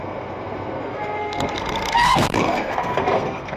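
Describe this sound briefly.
Dashcam recording of a car crash: steady road and engine noise from inside the car.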